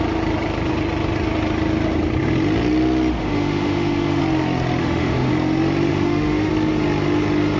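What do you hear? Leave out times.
Mitsubishi 4×4 mini tractor's engine running steadily under load as it works through flooded paddy mud.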